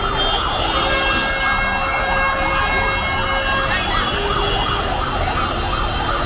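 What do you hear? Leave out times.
Busy street noise: many overlapping vehicle horns sounding steady tones of different pitches over a low traffic rumble.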